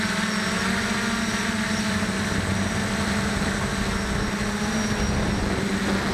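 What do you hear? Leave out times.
DJI 450 quadcopter's electric motors and propellers buzzing steadily, heard close from a camera on its frame. The pitch shifts a little as the throttle changes.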